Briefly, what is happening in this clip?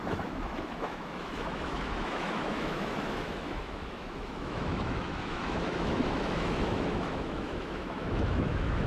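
Small sea waves breaking and washing over the sand at the water's edge.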